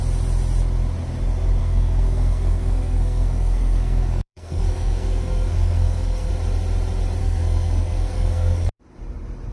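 NI Railways Class 4000 diesel multiple unit idling at a platform: a steady, loud low engine rumble with a faint even hum above it. The sound cuts off abruptly twice, about halfway through and near the end, and is quieter after the second break.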